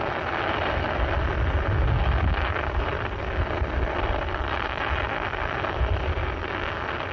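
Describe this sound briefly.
Distant fireworks display: a continuous rumble of booming and crackling shell bursts.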